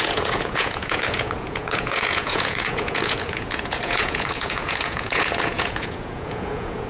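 Plastic candy wrapper being crinkled and torn open by hand, a dense run of sharp crackles that stops about five and a half seconds in.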